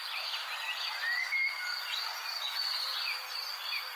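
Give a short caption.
Nature ambience: an insect trilling steadily, with birds chirping in short rising and falling phrases now and then over a soft hiss.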